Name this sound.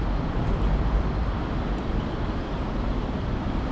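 traffic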